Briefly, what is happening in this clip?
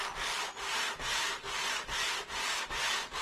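An SR20DET's aluminium cylinder head is scrubbed back and forth on ATF-wetted sandpaper laid on glass, to flatten its face so the head gasket will seal.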